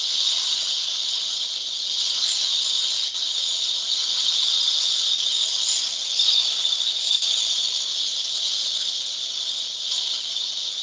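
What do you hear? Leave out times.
Liquid nitrogen flowing from a hose into the cooling tank of a CXT 353 frozen sample aliquotter, boiling off in a steady hiss while the tank is filled.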